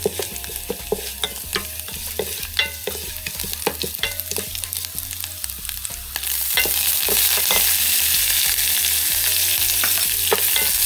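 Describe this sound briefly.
Green chillies and spices frying in hot oil in an electric rice cooker's pot, stirred with a wooden spatula: many sharp crackles and pops over a sizzle.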